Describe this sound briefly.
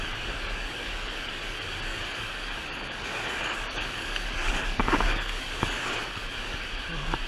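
Steady rushing water of a FlowRider sheet-wave machine, heard close up as the flowboard rider carves across the pumped water. A few sharp knocks and splashes cut through it.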